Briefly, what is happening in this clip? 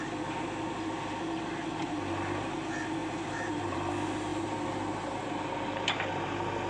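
JCB 3DX backhoe loader's diesel engine running at a steady speed, a constant hum while the backhoe arm is worked.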